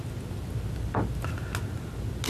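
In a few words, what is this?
card pack wrapper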